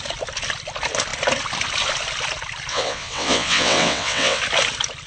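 Water splashing and sloshing in irregular bursts as a netful of large silver fish thrash in shallow water.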